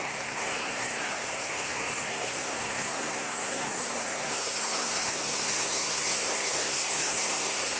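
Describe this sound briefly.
Waterfall: white water rushing and splashing down a smooth rock slab in a steady, loud rush, its hiss swelling a few times.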